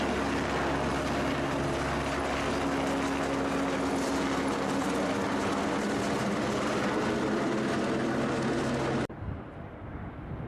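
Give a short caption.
Helicopter flying low overhead with an underslung load: a loud, steady rotor and engine sound with a low hum.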